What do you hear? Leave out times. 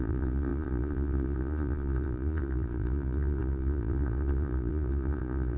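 Airbus A320 cabin noise at a window seat during takeoff and climb: the jet engines' steady low drone mixed with rushing air.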